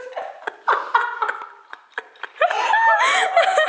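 A woman giggling and laughing in short, high-pitched bursts.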